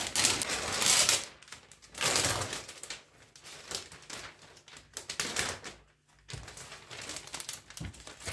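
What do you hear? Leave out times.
Thin clear plastic sleeve crinkling and crackling as it is handled and pulled off a potted orchid, in uneven bursts with short pauses.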